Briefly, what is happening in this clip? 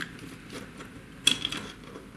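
Irregular small clicks, taps and clinks of a hex driver, tiny metal screws and chassis parts being handled during hand assembly of a micro RC drift car.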